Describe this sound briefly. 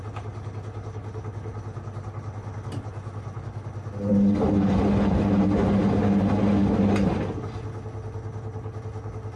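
Whirlpool Aqualine AWM1860 front-loading washing machine in its main wash.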